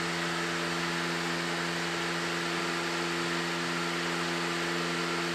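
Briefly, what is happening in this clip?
A steady machine hum with an even hiss underneath, holding the same pitch and level without a break.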